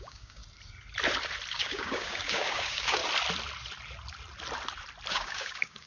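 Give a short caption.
Fishing reel being cranked, a quick run of clicks with a faint whir.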